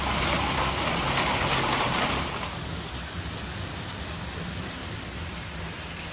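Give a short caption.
Stone crushing and washing plant running: a steady rushing noise over a low machine hum.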